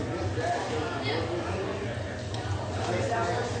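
Indistinct chatter of several people talking in a room, over a steady low hum.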